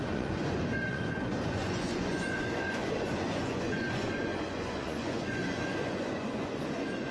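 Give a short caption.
Double-stack container train rolling past a level crossing: a steady rumble and clatter of steel wheels on the rails.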